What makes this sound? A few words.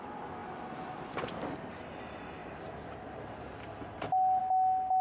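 vehicle chime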